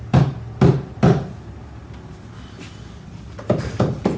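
Knocks on wooden kitchen cabinets: three sharp knocks in the first second and a half, then a quick run of about four more near the end.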